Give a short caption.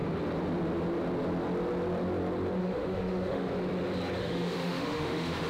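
Car engines accelerating hard in a road tunnel. First a Mitsubishi Lancer Evolution's turbocharged four-cylinder goes past close by with its note wavering up and down.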